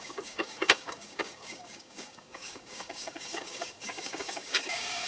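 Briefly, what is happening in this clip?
Quarter-inch pipe tap turned by hand in a drill press chuck, cutting threads in a steel strap: irregular clicks and creaks of the tap biting into the metal.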